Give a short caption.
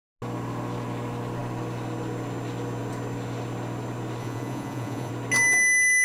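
Microwave oven sound: two quick clicks.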